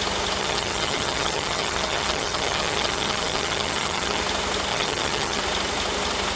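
Mitsubishi Fuso Aero Ace tour bus's 6R10 inline-six diesel engine idling steadily, heard at the open rear engine compartment.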